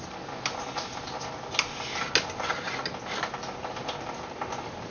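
Plastic radiator cap being unscrewed and lifted off its threaded neck, opened to let air into the cooling system so the coolant drains faster: a series of light clicks and rattles.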